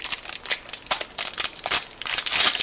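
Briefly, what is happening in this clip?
A Toblerone bar being unwrapped close to the microphone: its cardboard box and foil wrapper crinkle and crackle in uneven bursts of sharp, dense crackles.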